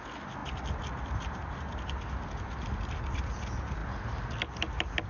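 A red chili pepper being split open and seeded by gloved hands over a wooden cutting board: small scraping and crackling ticks, thickening into a quick run of ticks about four and a half seconds in as the seeds drop onto the board, over a steady low rumble.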